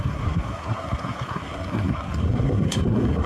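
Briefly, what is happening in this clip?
Polar Wind electric fan running, a steady whir with rumble from the airflow on the microphone held close to its grille.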